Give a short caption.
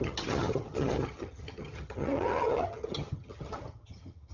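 Rustling and crinkling of cross-stitch projects being handled and swapped.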